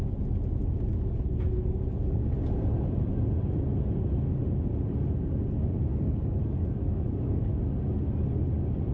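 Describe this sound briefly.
Loud low rumble inside the cabin of an Airbus A350-900 rolling on the runway after landing, with engine and wheel noise together.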